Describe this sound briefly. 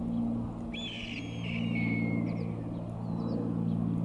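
A steady low hum, with a few even pitched lines in it, lasts the whole time.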